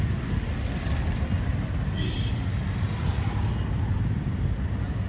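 Busy street traffic of auto-rickshaws, motorbikes and cars passing close by, a steady heavy rumble of engines and tyres. A brief high-pitched tone sounds about halfway through.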